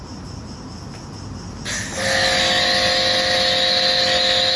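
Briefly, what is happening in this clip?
Karcher K7 pressure washer running steadily, its pump whining under the hiss of water spraying through an MJJC foam cannon. The cannon has its nozzle drilled out to 1.5 mm and passes too much water to make foam.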